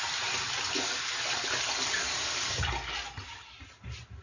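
Bathroom sink tap running steadily, then turned off about three seconds in, followed by a few soft knocks.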